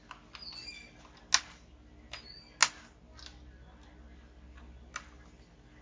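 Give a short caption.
Ethernet (LAN) cable being handled and its RJ45 plug pushed into a laptop's network port: a series of faint clicks and taps.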